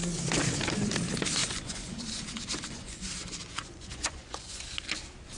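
Sheets of paper rustling and being shuffled at a lectern microphone, with scattered soft clicks as pages are handled and sorted.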